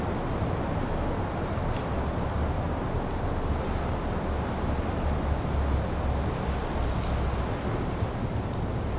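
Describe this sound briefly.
Steady wind blowing through pine trees and brush, with a low rumble underneath.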